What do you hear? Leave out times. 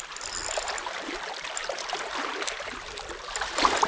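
Water lapping and gurgling.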